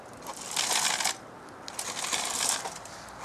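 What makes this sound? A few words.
chicken pecking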